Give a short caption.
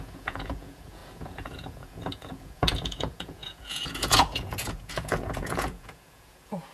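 Hard sea-snail shells and steel tongs clacking against a pot of boiling water in a string of sharp, irregular knocks.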